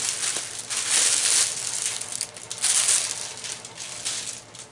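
Clear plastic packaging bag crinkling in irregular bursts as a microfiber towel is pulled out of it.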